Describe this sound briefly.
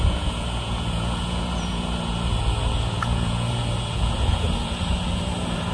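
Golf club striking the ball on an approach shot.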